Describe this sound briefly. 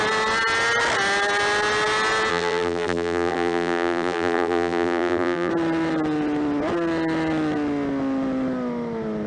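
BMW S1000RR superbike's inline-four engine heard onboard.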